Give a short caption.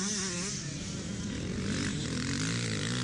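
Several motocross dirt bikes racing past, their engines repeatedly revving up and falling back in pitch as the riders accelerate and shift.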